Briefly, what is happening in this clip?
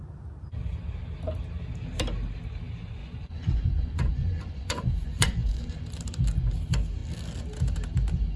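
Ridgid handheld belt sander running while a knife blade is ground against its abrasive belt, a loud steady grinding rasp.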